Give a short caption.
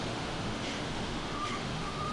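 Ocean surf washing onto the shore in a steady rush.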